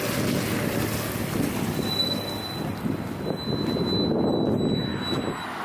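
Volvo 850 towing a loaded camping trailer rolling past on wet tarmac: tyre noise on the wet road with wind on the microphone, fading as the car pulls away near the end.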